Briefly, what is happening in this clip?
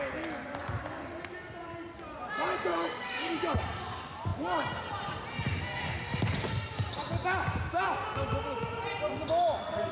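Indistinct voices of players and spectators calling out in a large, echoing gym, with the thuds of a basketball being dribbled on the hardwood floor.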